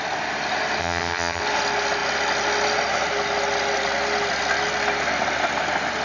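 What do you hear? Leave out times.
Heavy earthmoving machine running.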